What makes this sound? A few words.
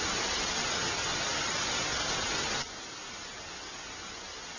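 noise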